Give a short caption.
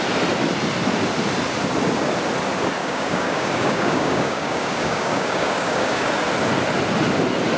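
Heavy surf from a rough sea breaking along a shingle beach, a steady rush of waves, with wind buffeting the microphone.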